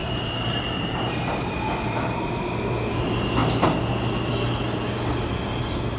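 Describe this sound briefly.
Subway train pulling out and accelerating.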